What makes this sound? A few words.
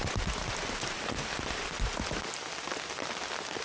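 rain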